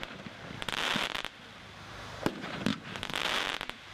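A 13-shot micro firework cake (Popping Flowers) firing shot after shot: a sharp bang every half-second to second and a half, each followed by the crackling hiss of glittering stars.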